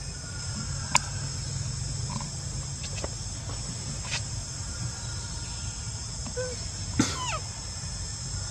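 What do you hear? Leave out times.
Steady insect chorus: a high, even drone of several constant tones.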